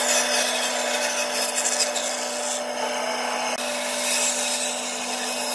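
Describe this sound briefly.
Band saw running and cutting through a square pine post, a steady motor hum under the rasping cut.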